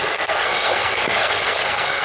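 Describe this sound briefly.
Muddy stream flowing past reeds.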